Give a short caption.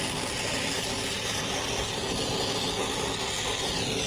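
Oxy-acetylene brazing torch flame burning with a steady hiss as it heats a copper suction-line joint on a refrigeration evaporator coil.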